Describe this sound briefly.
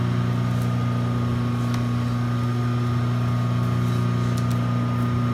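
Industrial sewing machine.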